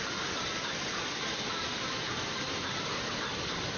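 Steady rush of the Rain Oculus, an indoor waterfall falling one storey through a hole in a large acrylic bowl and splashing into a pool.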